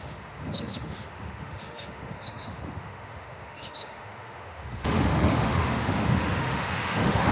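Wind rumbling on the microphone with small birds chirping now and then. About two-thirds of the way through, the sound cuts abruptly to much louder wind buffeting the microphone and a low rumble.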